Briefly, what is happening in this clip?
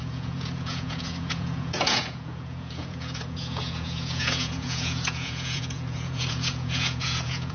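Strip of 1000-grit abrasive cloth wrapped around a Ford 460 crankshaft journal and pulled across it by hand: short scraping swishes and rustles with light metallic clinks and knocks, over a steady low hum. The grit is fine enough that it only polishes the journal.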